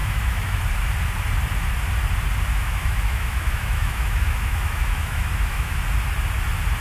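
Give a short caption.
Steady, unbroken background noise: an even hiss with a deep rumble underneath, like a rain or white-noise ambience, with no change in level.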